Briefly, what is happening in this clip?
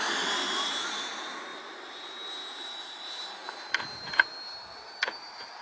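Electric ducted-fan Viperjet RC model jet flying by with a high-pitched fan whine.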